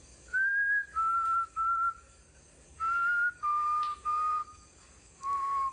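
A person whistling a short tune: three phrases of about three clear notes each, every note held about half a second, the pitch stepping down and back up within each phrase, with short pauses between phrases.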